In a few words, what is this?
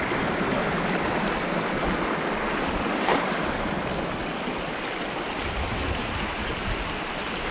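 river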